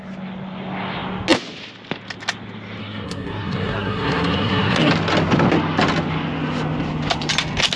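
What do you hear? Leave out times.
Rifle fired from beside a parked ute.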